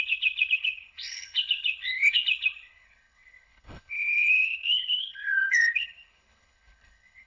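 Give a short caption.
Male white-rumped shama (murai batu) singing loudly.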